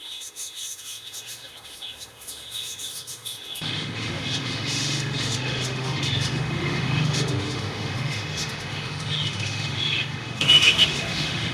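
Lovebirds chirping in short, high calls. About four seconds in, a much louder steady low rumble comes in suddenly under them.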